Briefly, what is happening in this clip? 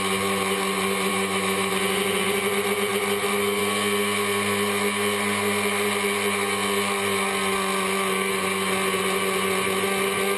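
Tricopter's three brushless motors and propellers whining steadily in flight, heard through the onboard camera.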